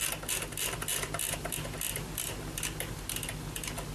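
Bush flip clock radio's minute flaps clicking over one after another, about six a second, as the time-set knob is turned to wind the minutes rapidly forward. The clicks thin out near the end.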